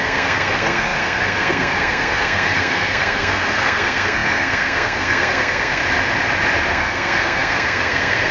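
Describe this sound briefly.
Steady running noise of a moving passenger train, heard inside a 156A first-class coach: a constant rush of wheels on rail and air.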